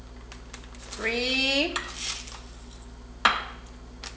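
Rock salt being spooned into a plastic zip-top bag of ice cubes, with one sharp click of the plastic spoon about three and a half seconds in. A short rising hum of a voice comes about a second in, over a steady low electrical hum.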